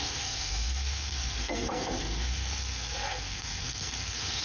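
Raw chicken breasts sizzling in hot oil on a flat-top griddle: a steady frying hiss that grows a little louder near the end.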